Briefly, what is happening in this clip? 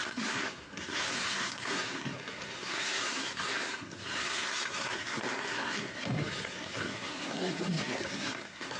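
A soapy kitchen sponge loaded with dish detergent, squeezed and kneaded by hands in rubber gloves over a stainless steel sink.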